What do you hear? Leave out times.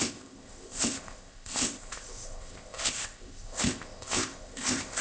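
Chef's knife chopping red bell pepper on a plastic cutting board.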